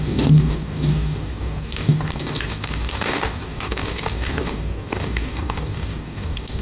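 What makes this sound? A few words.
plastic bag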